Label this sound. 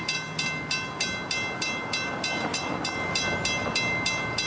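train horn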